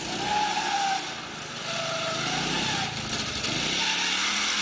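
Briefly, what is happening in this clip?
Small riding lawnmower engine running hard, its pitch rising and falling over and over as the mower is revved, driven fast and popped into wheelies.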